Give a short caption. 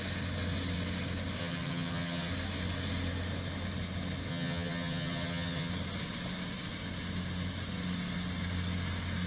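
Kubota DC70 rice combine harvester's diesel engine running steadily under load as it cuts and threshes, a low hum with a rushing wash of machinery noise.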